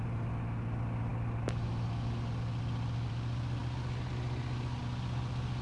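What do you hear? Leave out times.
Jodel DR1050 light aircraft's piston engine running steadily on the ground, heard from the cockpit.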